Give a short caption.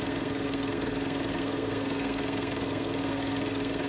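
Film projector running: a steady mechanical whirr with a fast, even clatter.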